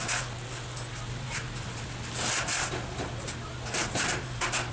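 Tissue paper rustling and crinkling in several short scrapes as a clogged inkjet printhead is wiped clean, the loudest about halfway through and again near the end, over a steady low hum.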